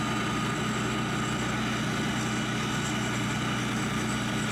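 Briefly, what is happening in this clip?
Kaset Pattana tracked rice combine harvester running steadily under load as it cuts and threshes rice: a loud, even engine drone with a steady high whine.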